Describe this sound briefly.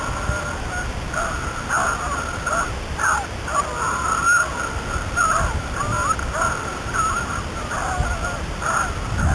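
Beagles baying in the distance, many short overlapping calls running on and off, the sound of a pack giving tongue while running a rabbit.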